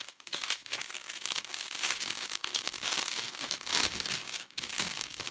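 Clear plastic packaging bag crinkling and rustling as it is handled and pulled open, in a continuous dense crackle.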